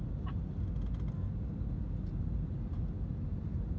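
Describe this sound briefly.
Steady cabin noise inside an Airbus A320 descending to land: a low rumble of engines and rushing air, with a faint steady hum over it.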